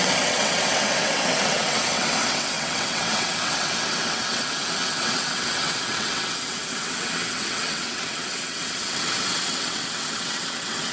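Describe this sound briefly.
Radio-controlled scale Lama helicopter with a model turbine.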